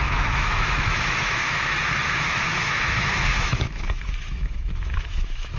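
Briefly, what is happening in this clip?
Freefall wind rushing loudly and steadily over a helmet-mounted camera.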